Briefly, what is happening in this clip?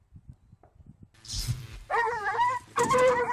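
Doberman yelping in pain after a shock from an electric fence.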